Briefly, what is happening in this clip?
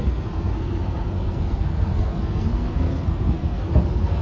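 R62A subway train running through the tunnel, heard from inside the car.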